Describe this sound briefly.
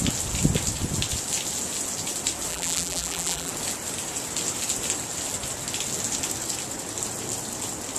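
Heavy rain falling with a steady hiss and a dense patter of drops.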